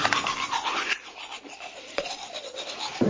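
A scratchy, rasping noise with fine clicks for about the first second, then a quieter stretch with a single sharp click about two seconds in. Near the end, regular thumps begin about two a second: footsteps on a tiled floor.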